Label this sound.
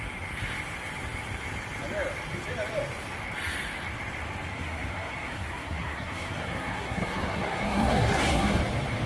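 bicycle riding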